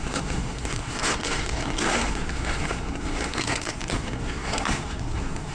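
Black plastic bag liner crinkling and potato foliage rustling as the plant tops are pulled out of a compost grow bag, with a louder rustle about one and a half seconds in and sharp clicks about three and a half and four and a half seconds in.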